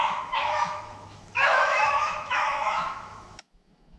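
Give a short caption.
Beagles baying while running a jumped rabbit.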